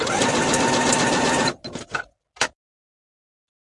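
Home sewing machine stitching a dart at a steady speed for nearly two seconds, then stopping, followed by a few short clicks.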